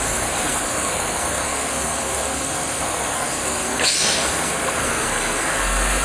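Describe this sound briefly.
Steel beam coping machine cutting a steel channel with its torch.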